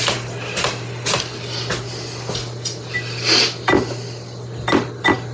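Hand-held flour sifter being worked over a glass bowl: a run of irregular short clicks and rasps from its mechanism, with a steady low hum underneath.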